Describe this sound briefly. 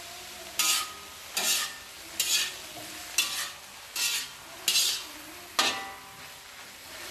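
Food frying in hot oil in a pan, sizzling steadily.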